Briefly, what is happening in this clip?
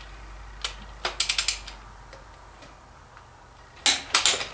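Socket ratchet ratcheting and a click-type torque wrench clicking as the connecting-rod bolts of a Chevy 350 small-block are run down and torqued to 45 foot-pounds, in short bursts of metallic clicks spread through.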